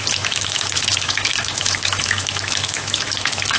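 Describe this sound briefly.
Fritter balls deep-frying in hot oil.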